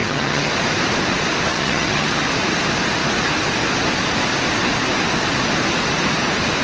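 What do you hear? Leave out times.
Steady, even rush of the Brooks River's flowing water, with no separate sounds standing out.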